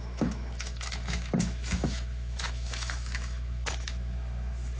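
Trading cards being handled and sorted: scattered light taps and rustles, the two loudest in the first two seconds, over a faint steady hum.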